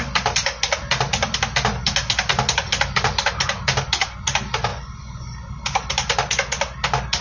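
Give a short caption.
Computer keyboard typing in fast runs of keystrokes as numbers are entered.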